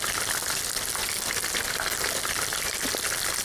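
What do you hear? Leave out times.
Mixed vegetables (potato, carrot, green beans and broccoli) sizzling in hot oil in a frying pan as they are stir-fried with a wooden spatula: a steady crackling sizzle.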